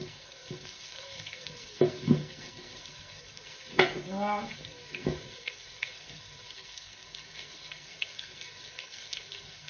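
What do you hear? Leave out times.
Meat sizzling steadily in a steaming stew pot.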